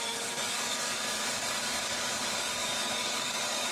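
Handheld electric drill running steadily at speed with a high motor whine, spinning a bundle of wires clamped in its chuck to twist them into a cable.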